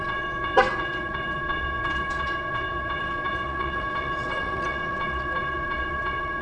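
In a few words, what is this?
crossing bell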